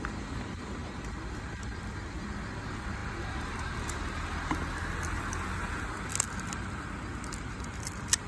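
A plastic label being peeled off a plastic Coca-Cola bottle, with a few sharp crinkles, the loudest about eight seconds in, over a steady low outdoor rumble.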